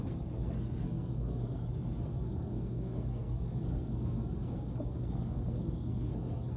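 A steady low hum over a low rumble.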